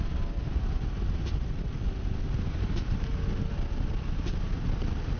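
Wind rushing over the microphone of a Yamaha Tracer 7 under way, with the bike's parallel-twin engine running steadily underneath.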